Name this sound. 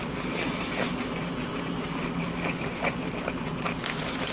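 paper wrapper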